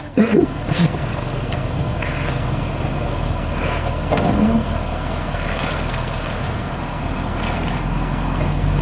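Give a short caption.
Jeep Wrangler Rubicon engine running at low revs as it crawls up a rock ledge, the revs swelling and easing a little as it feeds in throttle.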